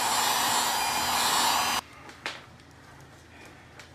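Electric hot-air blower running steadily, preheating a 30.5cc gas RC car engine before its first start. It is switched off abruptly about two seconds in, followed by a light click.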